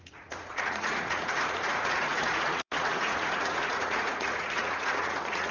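Audience applauding, swelling over the first second into steady, loud clapping, with a split-second gap near the middle.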